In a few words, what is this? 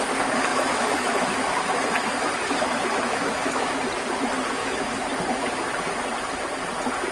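stream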